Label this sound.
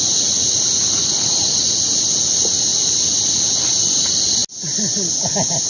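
insects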